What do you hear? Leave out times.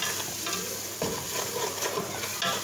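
Boneless chicken pieces frying and sizzling in oil in a metal pot while a spatula stirs them, scraping and knocking against the pot in many short clicks.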